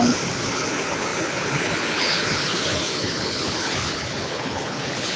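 Waterfall and rushing creek water, a steady, even rush.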